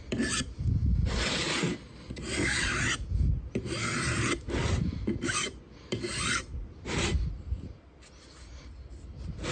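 Hand file stroked along the edges of a cast iron straight edge, knocking off the burrs that machining raised. About ten separate file strokes come at an uneven pace, with a pause of about a second near the end.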